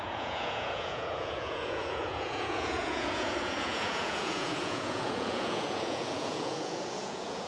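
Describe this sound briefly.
Jet airliner on final approach flying low overhead with its engines running.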